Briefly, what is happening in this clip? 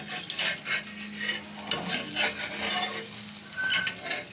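Egg omelette frying on a hot flat tawa, sizzling, with repeated clinks and scrapes of a metal spoon and spatula against the pan.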